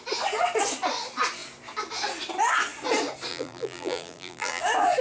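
Young girls laughing hard in repeated bursts while one girl is swung by her arms and legs.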